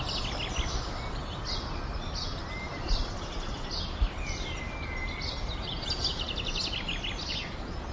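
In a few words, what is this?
sheep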